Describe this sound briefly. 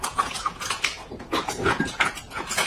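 Chewing and chopsticks clicking and tapping against plates and bowls at a meal.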